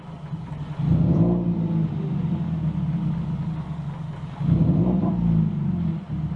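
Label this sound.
car engine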